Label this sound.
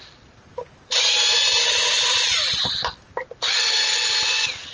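cordless drill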